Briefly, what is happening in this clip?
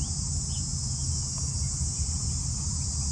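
A steady, high-pitched insect chorus that does not let up.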